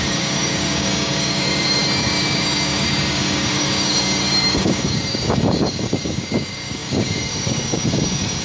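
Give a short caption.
CNC vertical machining centre running with a steady hum of several tones.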